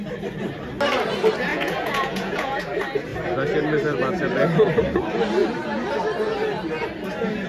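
Many people talking at once, a room full of students chattering over each other, louder from about half a second in.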